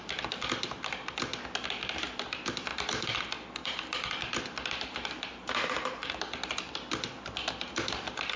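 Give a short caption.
ASUS ROG Claymore II mechanical keyboard with ROG RX linear switches and ABS keycaps being typed on.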